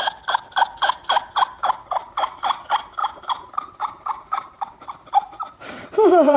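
A long fit of laughter: breathy 'ha' pulses about five a second, trailing off, with a short spoken phrase near the end.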